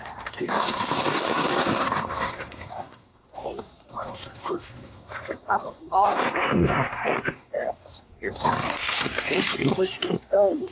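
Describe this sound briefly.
Plastic snack-bag crinkling and the crackle of corn chips being handled and crushed by hand, in several noisy stretches.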